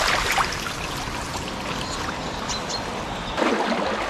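Shallow river water flowing and rippling steadily, with a louder stretch of water noise near the end.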